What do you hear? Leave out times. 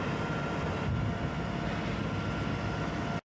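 Komptech Terminator xtron mobile shredder running under load, its Caterpillar diesel engine and shredding rotor making a steady, loud mechanical noise as it grinds waste wood.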